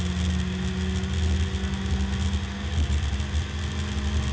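Porsche 924 race car's four-cylinder engine pulling under load, heard from inside the stripped cabin, its steady note climbing slowly as the car accelerates in a high gear.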